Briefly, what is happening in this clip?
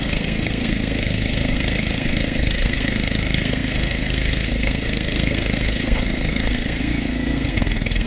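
Small go-kart engine, about 5–6 hp, running steadily while the kart is driven.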